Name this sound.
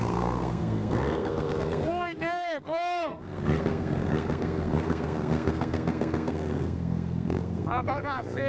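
motorcycle engine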